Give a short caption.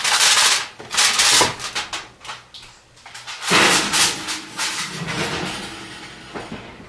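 Kitchen handling noises as a covered baking dish goes into the oven.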